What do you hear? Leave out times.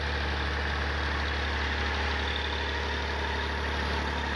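Tractor engine running steadily, driving the water tanker's centrifugal pump.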